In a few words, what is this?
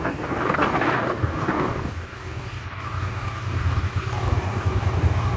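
boat engine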